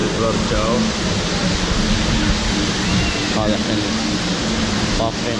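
Artificial waterfall splashing into a pool close by: a steady rush of water.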